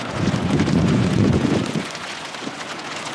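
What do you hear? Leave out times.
Steady hiss of rain falling on an umbrella.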